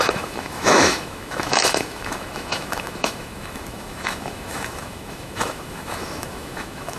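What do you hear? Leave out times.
Irregular crunching footsteps and rustling over dry, brushy ground, with a few sharp clicks.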